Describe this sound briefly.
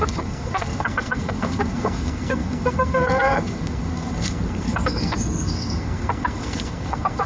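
Hens clucking while they feed.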